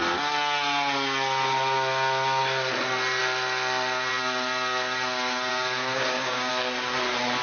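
Small handheld power tool running steadily at a constant pitch with a strong hiss as it cuts into a plastic side bracket, its pitch sagging slightly under load about three seconds in.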